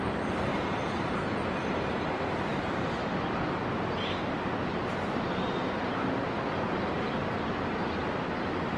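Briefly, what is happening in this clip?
Steady din of engines and traffic, with a few faint, short, high chirps over it.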